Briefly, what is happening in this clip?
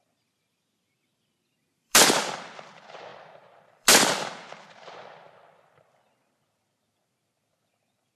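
AR-15 rifle in .223/5.56 firing single shots.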